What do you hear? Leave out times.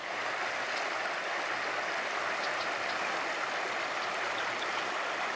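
Shallow trout creek running over a gravel riffle.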